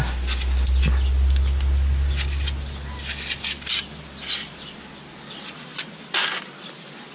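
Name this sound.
hand tools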